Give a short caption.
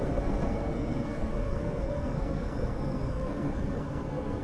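Osaka Metro 23 series subway car running, heard from inside the car: a steady rumble of wheels and tunnel noise with the traction motors' whine slowly falling in pitch as the train slows.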